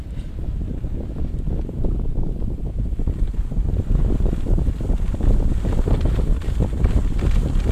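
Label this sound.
wind noise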